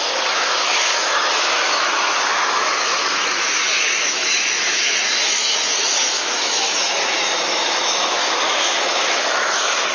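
PZL TS-11 Iskra jet trainer taxiing, its single turbojet engine running with a steady loud rush and a high whine.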